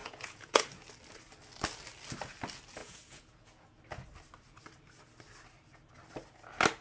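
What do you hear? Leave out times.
Plastic wrap crinkling and a cardboard trading-card box being handled and opened by hand: rustling, tearing and scraping, with a few sharp taps and clicks against the table.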